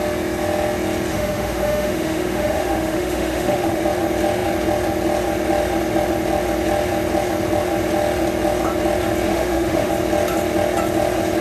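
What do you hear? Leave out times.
Electric stand mixer running at a constant speed, a steady motor hum as it beats cake batter in a steel bowl.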